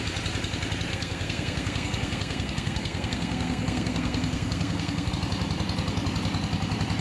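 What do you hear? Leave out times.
An engine running steadily, with a fast, even pulsing and a constant low hum.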